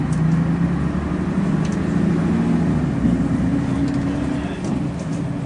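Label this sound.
bus engine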